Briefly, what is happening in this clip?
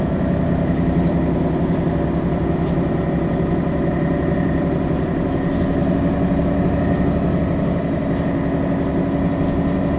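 Diesel engine of a Mercedes-Benz Citaro G articulated bus, a Daimler OM 457 hLA, running steadily under way.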